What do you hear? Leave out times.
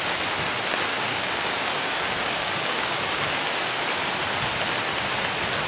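Heavy summer rain pouring down steadily: a dense, even hiss with the odd sharper drop.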